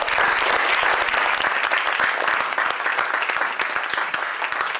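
Audience applauding, breaking out all at once and then going on steadily.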